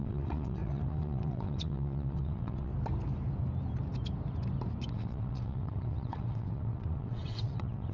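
Tennis balls being struck by rackets and bouncing on a hard court during a baseline rally: sharp pops about every one and a half seconds over a steady low rumble. The sound cuts off suddenly near the end.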